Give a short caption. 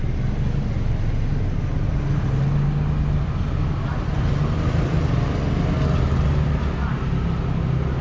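Steady street traffic noise with a low, wavering engine hum.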